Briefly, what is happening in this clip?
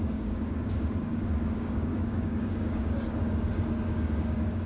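Interior sound of a 2001 Orion V transit bus on the move: its Detroit Diesel Series 50 EGR inline-four diesel and Allison B500R6 automatic transmission running steadily with a low rumble.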